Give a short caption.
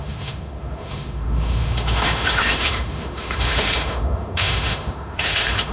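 Hand garden work in dry ground: a hoe scraping and chinking against soil and stones, with plants being pulled and rustled.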